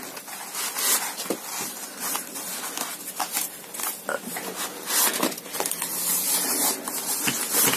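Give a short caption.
Rustling and crinkling of packaging as a keyboard is taken out of its protective wrapping, with scattered small clicks and knocks.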